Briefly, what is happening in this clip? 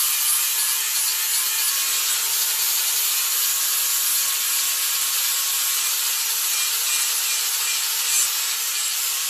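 Handheld electric angle grinder with an abrasive disc grinding the face of a steel plate, running steadily with a constant motor whine under the rasping hiss of the disc on the metal.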